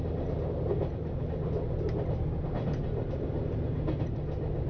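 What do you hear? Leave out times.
KiHa 187 series diesel railcar running at speed: a steady diesel engine drone with scattered clicks from the rails.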